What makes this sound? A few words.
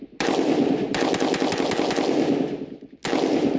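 rifle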